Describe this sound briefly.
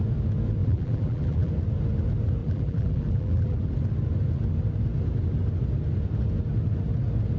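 Jet airliner cabin noise on final approach and landing: a loud, steady rumble of the engines and airflow with a held engine tone.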